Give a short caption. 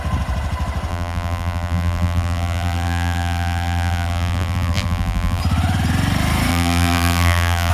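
A motorcycle engine running at low speed in a slow, steady putter as the bike rides a tight slow-speed course.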